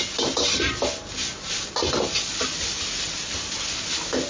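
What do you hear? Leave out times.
Pineapple fried rice being stir-fried in a wok: sizzling hiss under the irregular clangs and scrapes of a metal utensil striking and stirring against the wok as the rice is tossed.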